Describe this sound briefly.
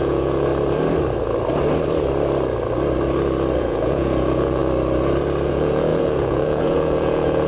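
Off-road vehicle engine running hard along a dirt trail, heard from on board, its pitch wavering up and down with the throttle.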